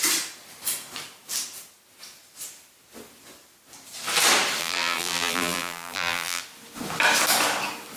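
Paper sheets being handled and moved about, a run of short rustles and small knocks, sparse at first and busier from about halfway through.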